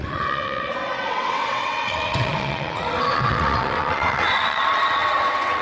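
Girls' volleyball rally: several young players' voices shouting and calling out over one another, getting louder about two and a half seconds in. Dull thumps of the ball and of feet on the hall's court floor run underneath.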